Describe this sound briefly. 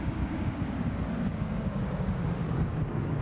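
A steady low rumble with hiss.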